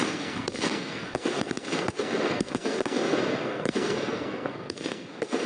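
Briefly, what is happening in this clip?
Gaoo DM42-01 'Speed of Sound' 42-shot, 25 mm fireworks cake firing.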